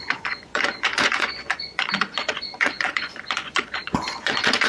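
Typing on a computer keyboard: a run of quick, irregular keystrokes as a name is typed into a text field.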